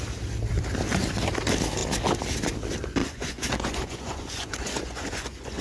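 Rustling and clicking of military webbing and its plastic buckles being handled close to the microphone, with one sharp knock about three seconds in.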